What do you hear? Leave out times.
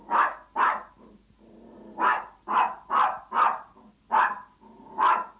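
Yorkshire Terrier barking in quick runs of two to four short barks, over and over: barking when hungry, begging its owner for food.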